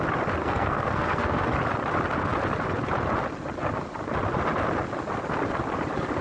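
Strong sea wind buffeting the microphone in uneven rumbling gusts, over the steady wash of small waves breaking in the shallows.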